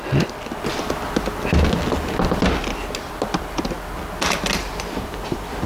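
Hardshell guitar case being handled on a desk: a thud as it is put down about two seconds in, then a string of sharp clicks and knocks, the sharpest pair near the end, as its metal latches are worked.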